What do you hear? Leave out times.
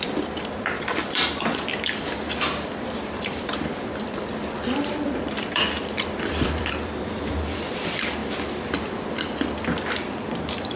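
Close-up mouth sounds of a person eating braised pig feet by hand: chewing, biting and sucking, with irregular wet smacks and clicks.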